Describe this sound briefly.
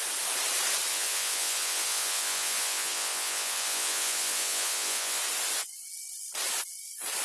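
Hitachi angle grinder with a dry diamond blade spins up with a quick rising whine.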